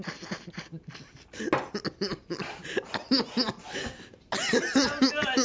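A young man coughing and sputtering in rapid, repeated fits, with a longer stretch of pitched vocal sounds about four and a half seconds in. He is reacting to a condiment he has just tasted and could not handle.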